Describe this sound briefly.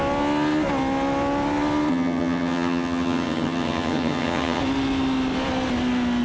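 2008 Honda CBR1000RR inline-four engine running hard on track, heard from onboard: the revs climb and ease off repeatedly.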